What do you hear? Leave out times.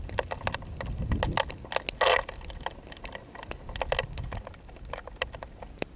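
Cooling lava crust crackling as a molten pahoehoe lobe creeps forward: scattered sharp clicks and snaps.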